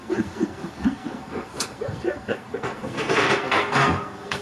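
Indistinct voices talking low, then a short noisy burst of movement or a laugh about three seconds in.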